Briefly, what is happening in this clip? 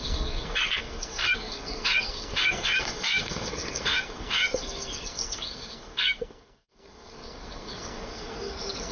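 White-winged grosbeak calls: short, sharp notes repeated at irregular intervals, at times in quick runs, with a higher fast trill now and then.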